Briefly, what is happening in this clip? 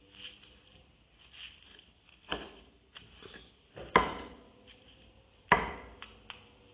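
Stone pestle (ulekan) knocking and grinding against a stone mortar (cobek), crushing chilies and tomatoes into sambal: irregular knocks.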